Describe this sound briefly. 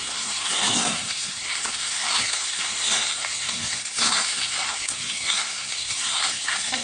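Sliced onion, green chillies and bay leaf frying in hot oil in a pan: a steady sizzle, broken by scattered sharp clicks and clinks.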